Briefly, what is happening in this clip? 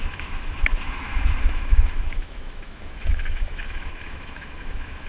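Mountain bike rolling along a dirt singletrack covered in dry leaves: steady tyre and trail noise with scattered sharp clicks and rattles from the bike over bumps, and low wind buffeting on the microphone.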